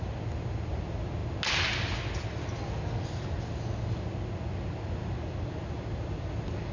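A baseball bat swished through the air in one swing: a short whoosh about a second in, over a steady low background hum.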